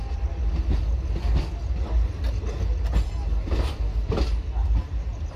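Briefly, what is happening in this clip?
Indian Railways express train running along the track, heard from the coach door: a steady low rumble with irregular clicks and knocks of the wheels over rail joints.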